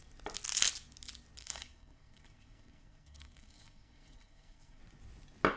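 Papery outer skin being peeled and torn off a red onion with a kitchen knife: a few short rustling tears, the loudest about half a second in, another just under one and a half seconds in and one near the end.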